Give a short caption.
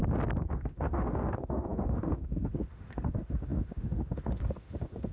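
Loud, gusty wind buffeting the microphone on an open boat, with irregular knocks through it.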